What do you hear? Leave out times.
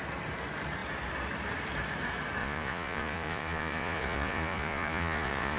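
Lionel O-gauge model train with the Santa Fe 2926 4-8-4 steam locomotive running on three-rail track: a steady rumble of wheels as the passenger cars roll past.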